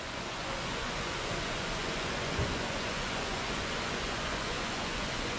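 Fountain aerator in a fish pool spraying water onto the surface: a steady rushing splash.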